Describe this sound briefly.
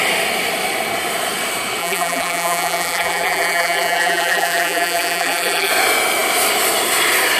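Turbine-powered RC model helicopter in flight: a steady small jet-turbine whine with rotor noise, its pitch rising and falling several times as the helicopter passes and manoeuvres.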